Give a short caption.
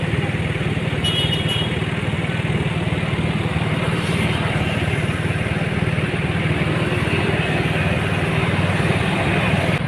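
Motorcycle engine running steadily on the move, with wind and road noise and other traffic passing.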